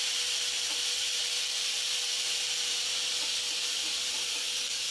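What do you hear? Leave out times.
Diced paneer, capsicum and onion sizzling as they are stir-fried in butter in a nonstick pan, with a wooden spatula scraping and turning the pieces. The sizzle is a steady hiss throughout.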